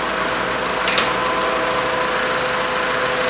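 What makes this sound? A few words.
machine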